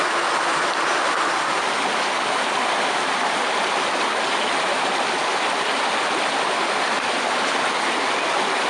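Stream running over rocks, a steady rushing of water.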